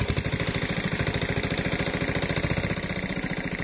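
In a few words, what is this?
water pump engine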